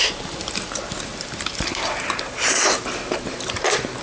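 A person biting into and chewing a piece of braised turkey tail: quiet eating sounds, with a sharp click near the end.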